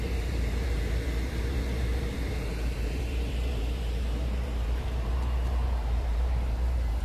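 Steady low rumble with a faint hiss over it, unchanging throughout.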